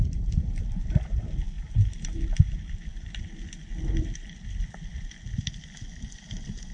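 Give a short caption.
Underwater sound through a GoPro's waterproof housing.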